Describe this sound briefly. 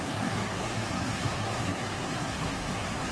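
Whitewater rapids rushing steadily: the constant churn of a river pouring through artificial rapids and standing waves, with no breaks.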